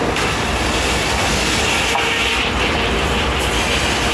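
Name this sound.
sawmill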